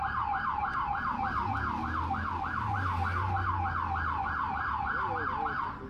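American police car siren in fast yelp mode, sweeping rapidly up and down at about three to four cycles a second, then cutting off just before the end.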